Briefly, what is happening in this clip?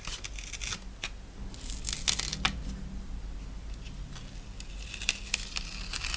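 Masking tape being peeled off watercolour paper, in four long pulls with small clicks and rustles between them.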